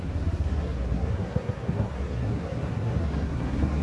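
Passenger ferry's engines running under way: a steady low rumble with a faint steady hum above it, heard from the open deck with wind on the microphone.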